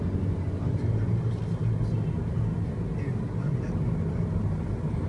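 Steady low rumble of a car cruising on an expressway, heard from inside the cabin: tyre and road noise with the engine running underneath.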